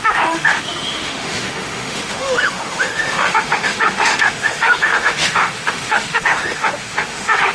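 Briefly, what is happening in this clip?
African penguins calling, a run of loud pitched brays in two bouts with a short lull in between.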